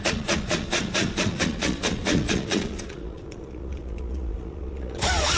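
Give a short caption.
Milwaukee Fuel brushless cordless drill-driver driving screws through a lock faceplate into the wooden edge of a door.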